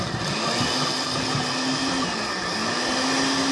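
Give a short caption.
Countertop blender running on a coconut and banana smoothie, its motor pitch sagging and recovering several times.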